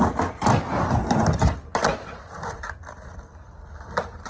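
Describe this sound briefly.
Skateboard wheels rolling on rough concrete, with many sharp pops and clacks of the board as tricks are popped and landed.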